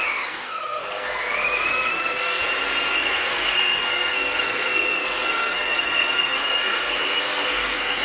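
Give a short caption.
Asian Paints handheld wall sanding machine, a round-pad putty sander, running as it sands dry wall putty, with a steady high motor whine.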